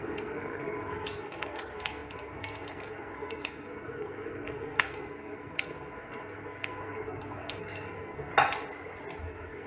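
Cooking oil heating on a tawa, giving irregular small crackles and pops, the loudest about five seconds in and late on, over the steady hum of the induction cooktop.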